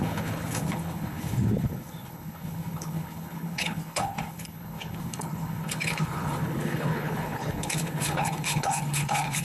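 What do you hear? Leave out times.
Metal tools and mower parts clicking and clinking as work goes on under a ride-on mower's transaxle.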